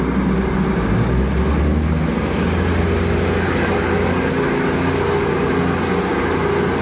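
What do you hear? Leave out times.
Diesel railcar train pulling out of the station, its underfloor engines running hard and the wheels rolling on the rails.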